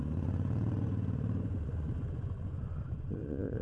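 Harley-Davidson Sportster XL1200's air-cooled V-twin with Vance & Hines pipes at low speed: a steady low-rev note for the first second and a half or so, then it breaks into an uneven, loping beat as the throttle is rolled off.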